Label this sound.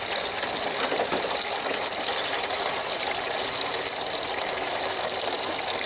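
running water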